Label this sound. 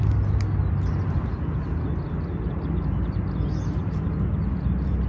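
engine hum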